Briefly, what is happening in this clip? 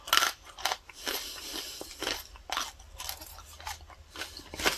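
A person chewing a mouthful of Corn Nuts, crunchy toasted corn kernels, with irregular crunches.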